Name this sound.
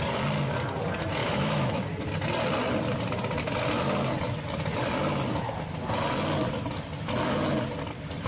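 drag car engine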